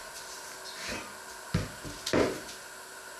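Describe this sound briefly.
Kitchen items being handled on a wooden worktop and cutting board: a few scattered light knocks and clatters.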